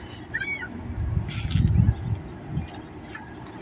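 A bird calls in short arching notes about half a second in. Under it runs an uneven low rumble that swells loudest about two seconds in.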